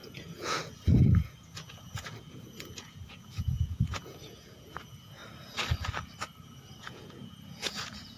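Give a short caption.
Footsteps on dry soil and handling of a handheld camera: scattered thumps and light crackles over a quiet outdoor background.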